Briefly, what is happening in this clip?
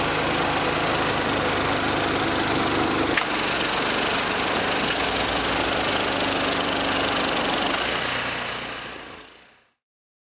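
Tracked snowblower with a four-stroke Mitsubishi engine running steadily under load while its auger and impeller throw snow out of the chute, a dense rushing noise over the engine note.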